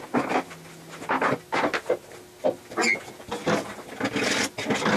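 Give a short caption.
Scattered clicks, knocks and rustles of handling at a manual screen printing press: tape peeled and a plastic inkjet film positive pulled off the aluminium palette, and a screen frame lifted on the press.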